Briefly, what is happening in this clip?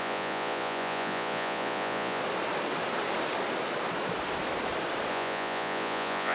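Steady rush of whitewater from the Potomac River's Rocky Island Wave, a churning river rapid.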